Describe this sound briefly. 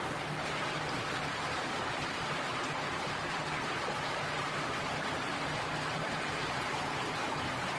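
A few short, high chirping notes.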